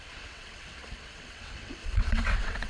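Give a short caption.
Kayak paddle strokes: steady water lapping and swishing around the hull.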